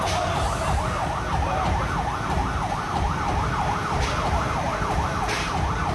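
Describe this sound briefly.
An emergency vehicle siren sounding a fast, repeating yelp, over a heavy low rumble.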